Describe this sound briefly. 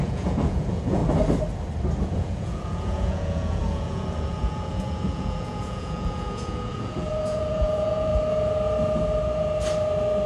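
Running noise inside a JR Kyushu 813 series electric multiple unit's motor car: a steady low rumble with irregular wheel clicks over rail joints.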